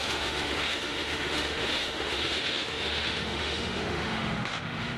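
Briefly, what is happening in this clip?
Sopwith Snipe biplane's rotary engine and propeller passing low overhead.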